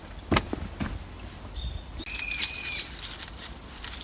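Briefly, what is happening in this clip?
A bird gives several short, arched calls, over soft scattered rustles and ticks of gloved hands working loose garden soil.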